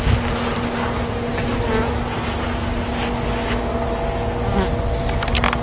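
Honey bees buzzing as they fly around the hive, a steady hum. A few light clicks near the end.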